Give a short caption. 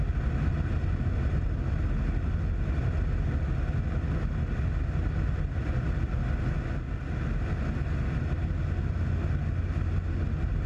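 Douglas C-47's twin radial engines and propellers droning steadily in flight, heard from outside on the wing with wind rushing past.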